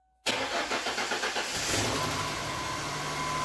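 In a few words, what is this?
car engine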